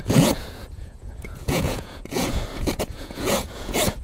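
Farrier's hoof rasp filing a young horse's hind hoof: about half a dozen short scraping strokes, roughly one every half second to second.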